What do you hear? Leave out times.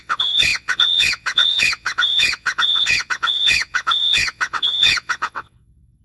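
Grey francolin calling.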